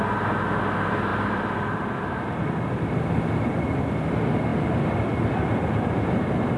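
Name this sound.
diesel locomotive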